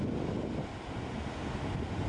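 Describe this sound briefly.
Wind buffeting the microphone with a steady, gusty low rumble, over the wash of ocean surf breaking on the beach.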